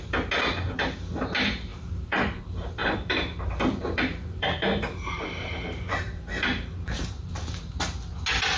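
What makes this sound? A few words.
impact wrench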